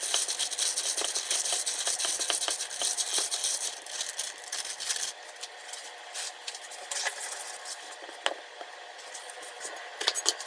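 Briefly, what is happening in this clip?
Gloved hand kneading a wet shrimp-and-hijiki mixture in a stainless-steel bowl: plastic glove crinkling and squelching, with small clicks against the metal.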